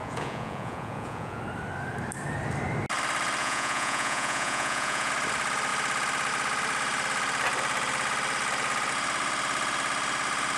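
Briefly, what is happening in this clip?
Machinery hum with a rising whine.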